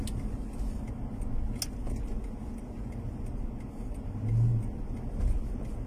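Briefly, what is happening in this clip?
Car cabin noise while driving: a steady low rumble of engine and tyres on the road, with a few brief low swells.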